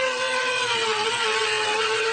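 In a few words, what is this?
cut-off tool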